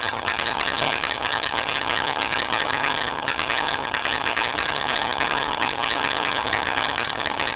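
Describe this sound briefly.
Easy gasoline washing-machine motor, a small kick-start single-cylinder engine with an external push rod, running steadily with a rapid, even firing beat.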